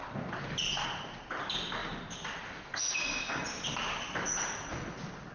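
Table tennis rally: the ball clicking sharply off bats and table, about eight hits spaced half a second to a second apart, each with a brief high ping.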